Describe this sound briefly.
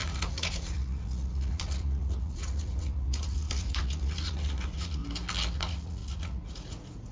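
Paper rustling and crinkling in many small, quick scrapes as the flaps of a folded origami figure are tucked in by hand, over a steady low hum.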